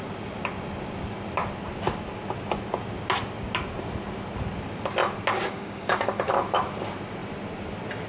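Chef's knife chopping feta on a plastic cutting board: scattered sharp knocks of the blade on the board, then a denser run of clicks and scrapes a few seconds later as the chopped cheese is swept up with the flat of the blade.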